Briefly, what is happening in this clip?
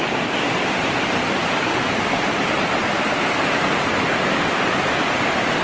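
Fast, turbulent milky mountain river rushing below a footbridge: a loud, steady wash of water noise.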